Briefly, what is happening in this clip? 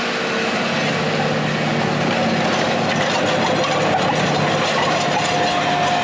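John Deere 9620R four-wheel-drive tractor, with its Cummins 15-litre six-cylinder diesel, running steadily under load while pulling a wide air drill through stubble, along with the drill's rattle over the ground.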